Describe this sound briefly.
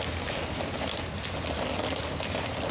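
Rain pattering steadily close to the microphone, a dense run of small ticks.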